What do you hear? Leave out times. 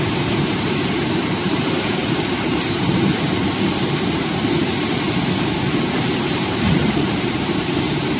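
Industrial air-bubble sweet corn washing machine running: a steady, unchanging mechanical noise from its air blower, agitated wash water and mesh belt conveyor drive.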